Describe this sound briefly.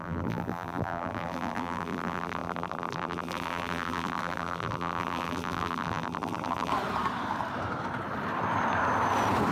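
Road traffic: cars passing close by one after another, each a rush of tyre and engine noise that swells and fades.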